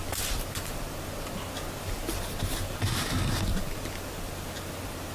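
Camera handling noise: a sharp click, a second smaller click, then a brief rustle and bump as the camera is set down on the desk.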